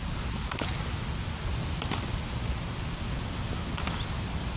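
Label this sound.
slap kick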